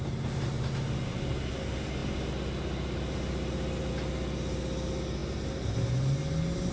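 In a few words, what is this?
electric train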